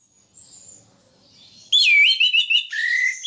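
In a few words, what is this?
thrush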